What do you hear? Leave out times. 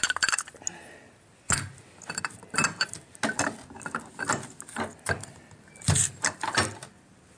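Metal clicking and clacking as a piston is rocked back and forth on its connecting rod, the gudgeon pin knocking in the smashed small-end bushing of a Foton engine's connecting rod.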